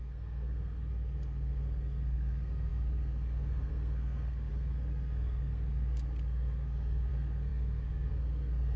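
Semi truck's diesel engine idling steadily, heard inside the cab of a 2022 International as an even, low hum, with a couple of faint clicks.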